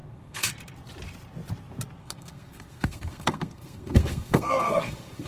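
Scattered clicks and knocks as someone climbs out of a car, with a heavy thump about four seconds in and a brief squeak just after it.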